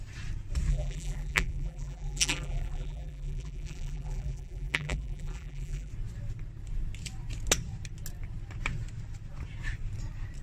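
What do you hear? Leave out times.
Scattered sharp clicks and taps of a cobbler's hand tools working on a stiletto heel and its metal heel pin, over a steady low hum.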